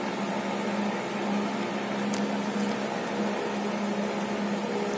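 Steady low hum with a faint hiss under it: background room noise of the kind a running fan or air conditioner makes.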